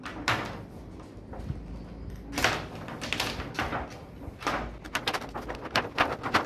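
Thin plastic reflector sheet from an LED TV backlight rustling and crackling as it is flexed and lifted off the LED strips. A few sharp crackles come first, then a quick run of them in the second half.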